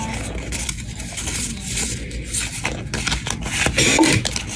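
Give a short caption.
Pokémon trading cards being slid and shuffled through the hands.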